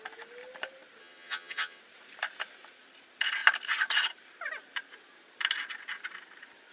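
Wooden moulding flask being handled and damp moulding sand broken out of it into the sand bin: scattered knocks and scrapes of wood on wood, with a longer spell of crumbling, falling sand about three seconds in and another about five and a half seconds in.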